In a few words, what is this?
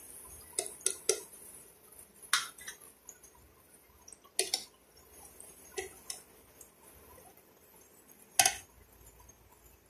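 slotted spoon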